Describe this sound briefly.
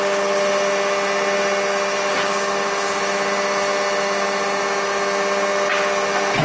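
Hydraulic pump unit of a 100-ton die-cutting press running with a steady hum made up of several fixed tones.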